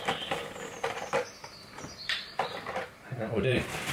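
Mixed-bed deionising resin beads pouring from a cut-down plastic bottle into a plastic resin vessel: a run of small scattered clicks and rustling, with the thin plastic bottle crinkling.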